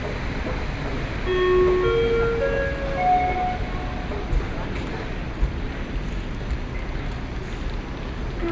Songshan Airport Station, Taipei City - MRT stations
9 November, 12:31